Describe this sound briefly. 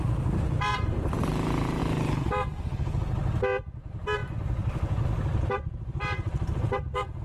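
Motor scooter engine running with road and wind noise on a rough dirt track.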